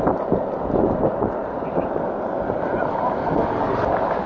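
Wind on the microphone and road noise from a moving electric scooter, steady throughout, with a few light knocks in the first second and a half and another a little past the middle.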